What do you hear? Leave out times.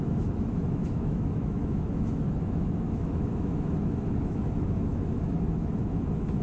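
Steady cabin noise inside an Airbus A319 in flight, heard from a window seat over the wing: the low, even drone of the engines and the airflow over the fuselage.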